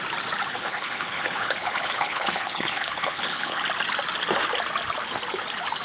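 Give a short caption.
Small rocky stream trickling and splashing over stones, a steady rush of water. A few sharp clicks stand out.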